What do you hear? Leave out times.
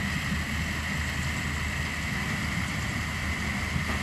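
Kubota combine harvester running while cutting dry corn stalks: a steady diesel engine rumble and machinery noise.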